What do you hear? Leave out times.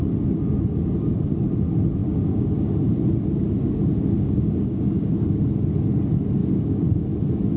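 Jet airliner heard from inside the cabin during the takeoff roll and climb-out: a loud, steady rumble from the engines at takeoff thrust, with a low hum running through it.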